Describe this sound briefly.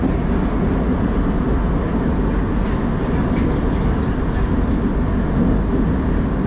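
Steady rumble of an 81-760/761 Oka metro train running at speed, heard from inside the passenger car, with a few sharp clacks along the way.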